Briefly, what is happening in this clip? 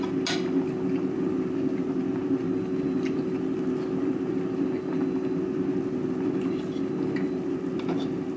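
Chicken tinola soup boiling in a large stainless stockpot on a gas stove: a steady bubbling with a low hum underneath.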